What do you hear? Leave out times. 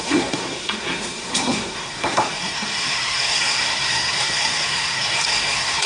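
Hand-cranked can-seaming machine clicking and clunking as its handle is turned and its rollers roll the lid onto a tin can.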